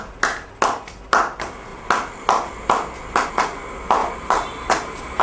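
Hands clapping a steady beat, about two to three claps a second, each clap ringing briefly in a small room.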